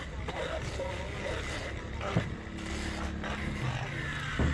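Busy street-market ambience: a vehicle engine running close by, background voices, and a couple of sharp knocks, one a little over two seconds in and one near the end.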